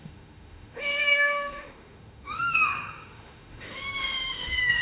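A cat meowing three times: a short call about a second in, another about two and a half seconds in that bends down in pitch, and a longer drawn-out one near the end that falls away.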